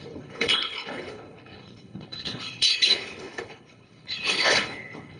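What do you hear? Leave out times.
Steel hand tools, an adjustable wrench among them, clinking, knocking and scraping against a steel fuel tank while a thread tap is worked into the fuel-line hole. The sounds come irregularly.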